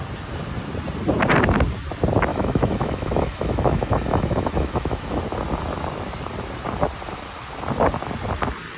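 Wind buffeting the microphone of a phone filming outdoors, an uneven low rumble that swells in gusts and eases off near the end.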